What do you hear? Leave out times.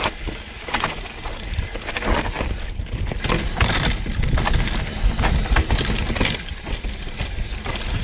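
Mountain bike running fast down a dry dirt singletrack: tyres crunching over loose dirt and gravel while the bike rattles and clatters over bumps in many quick knocks. A steady low rumble of wind on the camera microphone sits underneath.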